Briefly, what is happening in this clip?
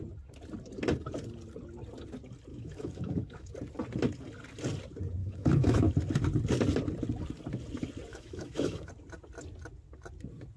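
Fishing handline being hauled in hand over hand aboard a small boat: rustling of line and hands.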